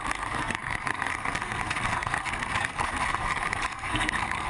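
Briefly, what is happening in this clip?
RC car driving over rough dirt and grass, heard from a camera mounted on the car: a loud, steady rumble of the drivetrain and wheels.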